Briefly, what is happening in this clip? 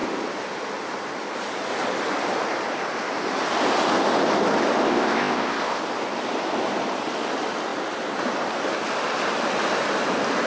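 Small ocean waves breaking and washing up a sandy beach.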